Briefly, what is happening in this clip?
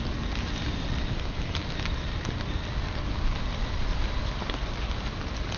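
Rain on a wet city street.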